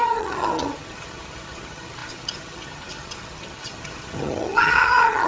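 Domestic cat yowling twice during mating: two drawn-out calls that rise and then fall in pitch, the first right at the start and a longer one about four seconds in.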